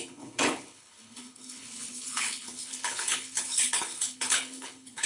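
A metal spoon clinking and scraping against steel pans as a hot oil tempering of mustard seeds, dals and curry leaves is spooned and poured into milky curd rice. The tempering sizzles faintly as it hits the rice.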